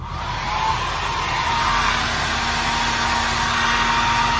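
Handheld hair dryer switched on and blowing: a steady rush of air with a faint motor whine, building up to full strength within the first second or two.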